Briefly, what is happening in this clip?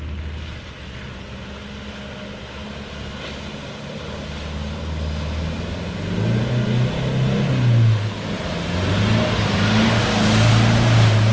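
Four-wheel drives driving through deep mud one after another, engines revving up and down, with spinning tyres spraying mud.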